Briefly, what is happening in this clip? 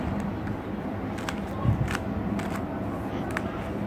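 GAN Monster Go magnetic 3x3 speed cube being turned one-handed.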